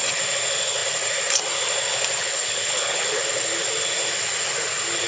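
Steady hiss of forest background with one thin, high whine held throughout. A single sharp click comes about one and a half seconds in.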